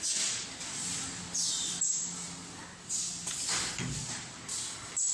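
Reverse-osmosis membrane rolling machine working, with short bursts of hissing about once a second as its pneumatic cylinders exhaust air, over a faint steady hum.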